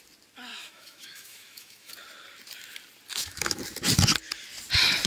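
Handling noise from a handheld camera being picked up and moved about: faint rustling at first, then loud rumbling thumps and scraping from a little past halfway.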